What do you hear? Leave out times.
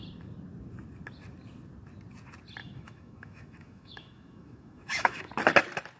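Skateboard on an asphalt street: a low rolling rumble with light clicks.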